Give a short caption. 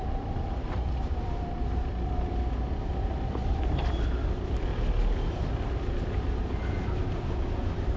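Street traffic.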